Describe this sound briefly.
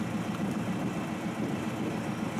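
An engine running steadily, a continuous low rumble.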